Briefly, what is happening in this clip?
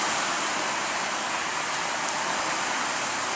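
Steady hiss of road traffic from a busy street.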